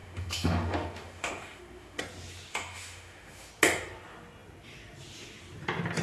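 Steel spoon clinking and scraping against a stainless-steel pot while stirring thick curry, a handful of sharp clinks with the loudest about three and a half seconds in.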